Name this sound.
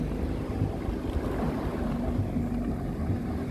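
jet ski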